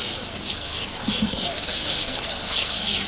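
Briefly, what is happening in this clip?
Small birds chirping over and over, with faint voices of people in the background.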